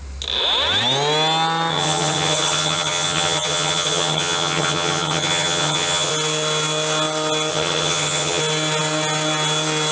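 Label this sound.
orbital sander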